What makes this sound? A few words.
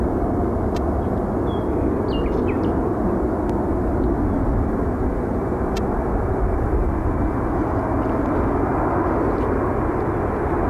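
jet engine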